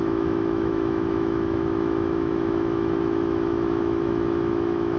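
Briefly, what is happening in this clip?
Honda motorcycle's carbureted engine running at a steady cruise during its break-in period, with the carburetor's intake noise and wind rushing on the microphone.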